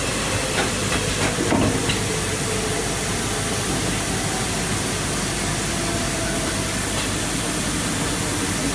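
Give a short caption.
Automatic ring (coil) binding machine running.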